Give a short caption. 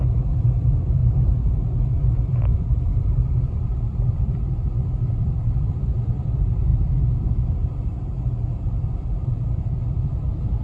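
Steady low rumble of engine and tyre noise inside a Nissan Magnite's cabin as it drives along at an even pace.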